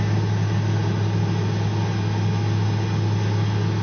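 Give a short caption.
Tour helicopter cabin noise: the engine and rotor drone steadily with a strong low hum and a faint high whine, unchanging throughout.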